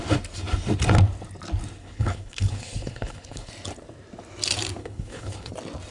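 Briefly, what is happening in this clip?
Two people eating by hand: irregular clicking and crunching of chewing, with wet smacks of fingers working chilli squid sambal and rice against a metal tray.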